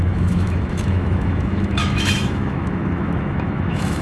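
A few short metallic clinks over a steady low rumble.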